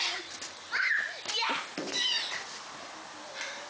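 Young children's voices: several short, high-pitched calls and squeals in the first half, then quieter.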